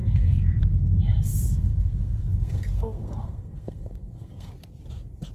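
Car rumble from the engine and tyres, heard from inside the cabin, with faint voices and a short hiss about one and a half seconds in. The rumble fades away in the second half.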